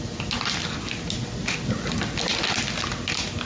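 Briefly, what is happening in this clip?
Plastic M&M's candy bag crinkling as it is handled and tipped to pour peanut butter M&M's into a bowl.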